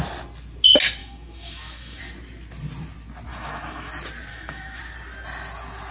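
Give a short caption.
Pencil scratching and rubbing over notebook paper in short strokes, with the paper rustling.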